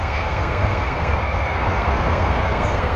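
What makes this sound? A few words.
jet engine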